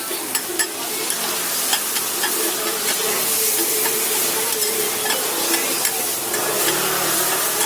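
Chopped garlic, onion and red chili sizzling on a hot flat iron griddle while metal spatulas scrape and click against the iron as they toss the food, over a steady hum.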